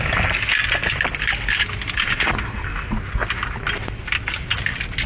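Low rumble inside a car cabin, with scattered light clicks and taps; one click about two seconds in is louder than the rest.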